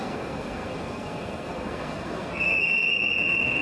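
Railway station hall ambience: a steady low rumble and hiss. About two and a half seconds in, a loud, high, steady squeal joins it for just over a second, then everything cuts off suddenly.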